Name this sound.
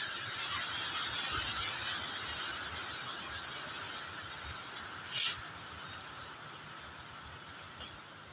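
insects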